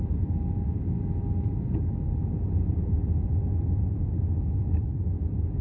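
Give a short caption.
Cabin noise inside an Airbus A319-112 on approach with flaps extended: the steady drone of its CFM56 engines and rushing airflow, with two faint steady hums over the low rumble.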